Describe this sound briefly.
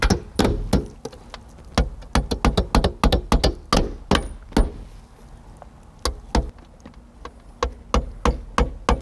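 Hammer driving nails through a skylight's metal nailing flange into the roof sheathing.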